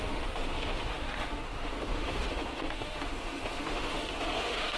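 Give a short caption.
Mountain bike being ridden over a dirt trail: a steady low rumble of wind on the camera microphone, with tyre and drivetrain rattle over the ground.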